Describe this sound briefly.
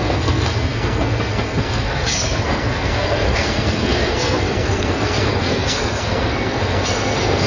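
BNSF double-stack intermodal freight train rolling past. Its container well cars clatter steadily, with the wheels clicking over rail joints and a few brief high wheel squeals.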